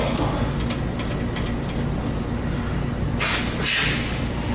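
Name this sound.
wrench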